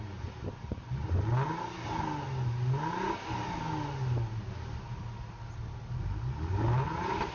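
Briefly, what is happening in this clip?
Supercharged 3.0-litre V6 of a 2014 Jaguar XF blipped repeatedly from idle through its twin exhaust.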